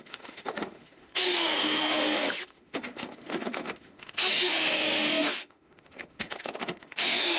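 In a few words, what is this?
press tool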